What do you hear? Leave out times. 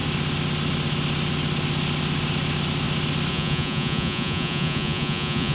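A large engine running steadily at constant speed, a loud, unchanging drone with no revving.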